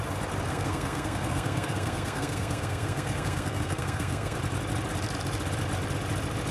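Snowmobile engine running steadily at low revs, a constant low hum with no change in pitch.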